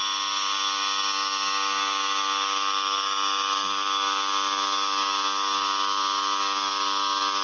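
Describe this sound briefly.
Electric hair clipper running with a steady buzz, growing slowly louder.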